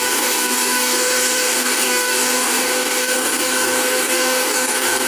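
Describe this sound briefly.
Electric mixer-grinder running at full speed.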